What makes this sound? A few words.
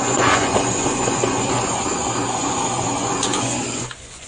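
blowtorch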